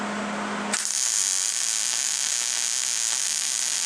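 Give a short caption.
Wire-feed (MIG) welding arc on steel: a steady low hum.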